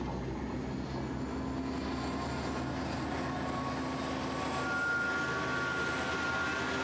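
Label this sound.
diesel locomotive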